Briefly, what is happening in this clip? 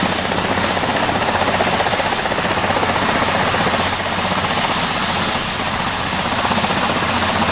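Twin-turbine Westland Wessex helicopter running on the ground close by, rotors turning, with a steady loud blend of turbine and rotor noise that holds level throughout.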